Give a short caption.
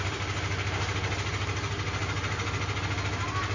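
Yamaha Aerox scooter's single-cylinder engine idling steadily.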